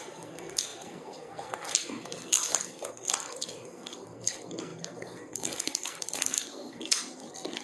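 Close-up eating sounds: wet chewing and mouth clicks mixed with the crackle of crispy roast pork belly skin being torn by hand, coming as quick, irregular ticks and snaps.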